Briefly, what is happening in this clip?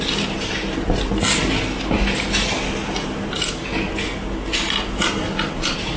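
Small screwdriver turning M2.5 screws into an acrylic panel and circuit board: irregular light clicks and taps of metal on plastic.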